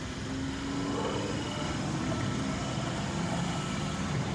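V-set double-deck electric intercity train rolling slowly past: a steady low rumble with a motor hum, a slightly stronger tone for the first second or so.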